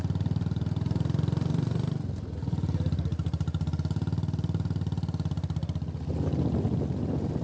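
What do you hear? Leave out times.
Motorcycle engine running while riding, with wind noise on the microphone.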